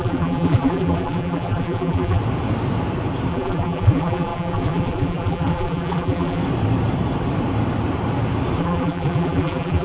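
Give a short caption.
Steady road and tyre noise with engine hum inside a car's cabin at highway speed.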